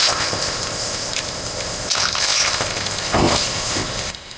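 Sea water splashing beside a kayak as something is dropped into it, followed by two more splashes and sloshing about one and a half and three seconds in.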